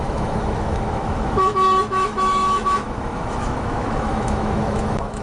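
Truck horn sounding a quick run of short toots, starting about one and a half seconds in and lasting about a second and a half, as a greeting to a colleague's truck. Under it the steady drone of the cab's engine and road noise continues.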